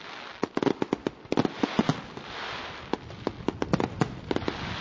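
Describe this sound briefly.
Aerial firework shells bursting in quick succession: a dense run of sharp bangs with a noisy rush beneath them in stretches.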